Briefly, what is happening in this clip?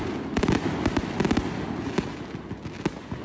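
Fireworks display going off.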